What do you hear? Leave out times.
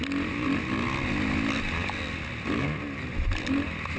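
Dirt bike engine on a motocross track, revving up and falling back again and again as it accelerates and shifts, with two sharp knocks along the way.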